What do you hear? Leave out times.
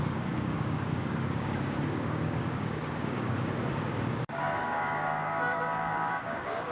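Steady night road-traffic noise.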